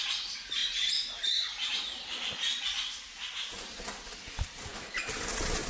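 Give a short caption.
Cage birds flapping their wings, with short high chirps scattered throughout.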